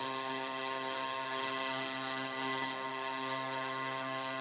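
AC TIG welding arc buzzing steadily while tack welding cast aluminum: one continuous electric buzz made of many evenly spaced tones, with no breaks.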